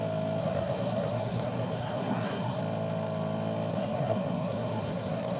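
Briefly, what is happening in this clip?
A small fishing boat's engine running at a steady speed with the boat under way, its pitch holding even throughout.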